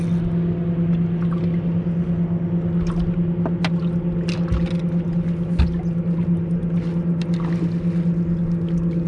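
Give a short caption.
Steady, even hum of a bass boat's electric trolling motor running, with scattered clicks and knocks over it.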